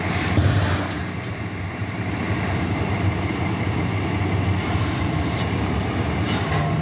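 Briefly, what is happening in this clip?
Heil Half Pack Odyssey front-loader garbage truck running, its hydraulics working the forks to pick up a steel dumpster and raise it overhead.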